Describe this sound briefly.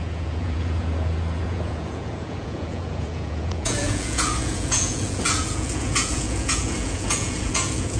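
Wind buffeting the microphone over surf on a sandy beach, a steady low rumble.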